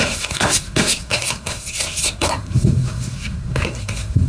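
Tarot cards being handled and dealt from a deck: a string of irregular crisp snaps and flicks, with two duller knocks on the tabletop, one in the middle and one near the end.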